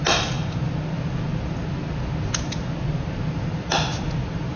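Kitchen knife slicing through a stick of butter and knocking on a wooden cutting board: a sharp knock just after the start and another near the end, with two faint taps between, over a steady low hum.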